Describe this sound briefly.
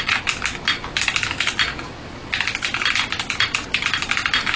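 Continuous fast typing on a walnut-cased Tofu60 mechanical keyboard, o-ring mounted, with a polycarbonate plate, Auralite switches lubed with 205g0 and fitted with Deskeys films, and EPBT ModernJa PBT keycaps. A steady stream of key clacks, broken by a few brief pauses.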